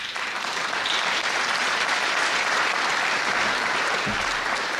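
Audience applauding: a dense patter of many hands clapping that begins at once and starts to die away near the end.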